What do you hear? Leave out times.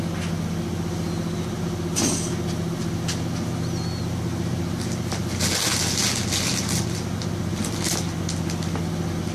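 Steady low hum with scattered knocks, taps and rustling from a baby's hands gripping and patting the rim of a clear plastic storage tote full of clothes.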